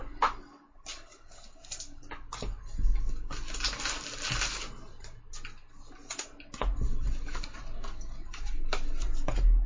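Trading cards being handled and set down on a table: light clicks and taps, a rustle lasting about a second around three and a half seconds in, and low bumps against the tabletop.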